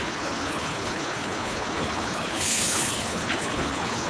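New York City subway train running, heard from inside the car: a steady rumble of wheels and motors, with a brief high hiss about two and a half seconds in.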